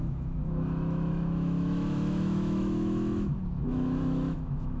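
Straight-piped BMW E92 M3's 4.0-litre V8 under throttle, the revs climbing for about three seconds. Then comes a brief dip, it pulls again, and it eases off to a steadier, lower note near the end.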